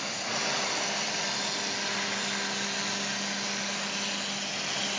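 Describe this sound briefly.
ATC CNC router machining MDF: a steady spindle hum over the hiss of the cutter.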